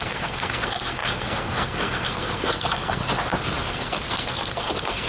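Scattered light taps and wet patters of a hand car wash: footsteps on wet pavement and a soapy wash mitt lifted from its bucket and worked over the car's glass and paint.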